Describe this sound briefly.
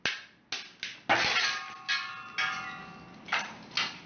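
Metal ceiling fans being knocked about and broken on a hard floor among shattered glass: repeated clattering crashes, scraping and clinking of metal and glass.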